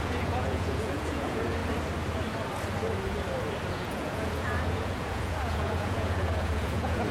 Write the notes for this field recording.
River flow, people discussing in groups, people passing by.